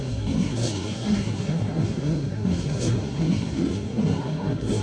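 Several motocross dirt bikes running together at the starting gate, their engines revving up and down in overlapping pitches.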